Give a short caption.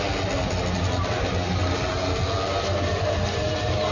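Outdoor town street sound with a motor vehicle engine running steadily nearby.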